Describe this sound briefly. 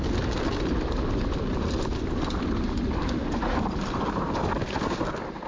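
Mountain bike riding fast down a dirt forest singletrack: a steady, loud rolling rumble of tyres on dirt, crossed by many small knocks and rattles from the bike over bumps.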